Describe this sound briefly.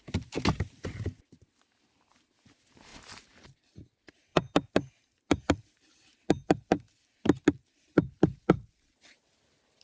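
Irregular knocks and thuds of hand work on wooden logs.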